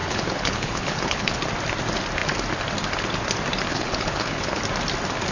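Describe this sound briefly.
Steady rain falling on a waterlogged lawn and puddles, an even hiss dotted with many small raindrop ticks.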